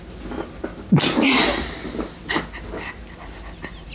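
A person's short, breathy burst of laughter about a second in.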